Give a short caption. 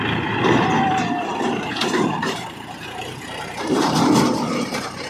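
Powertrac 434 DS Plus tractor's diesel engine running under load as it pulls a loaded trailer over a rough dirt track, with scattered knocks and rattles from the trailer.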